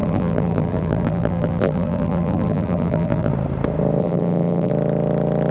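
2023 Yamaha XSR700's 689 cc parallel-twin through an Akrapovic carbon full exhaust with the dB killer removed: the throttle is closed and the exhaust crackles and pops on the overrun for about four seconds. Then the engine pulls again, its note rising steadily.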